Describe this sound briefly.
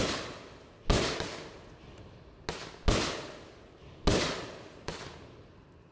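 Winda Mischief Makers 12-shot firework cake firing.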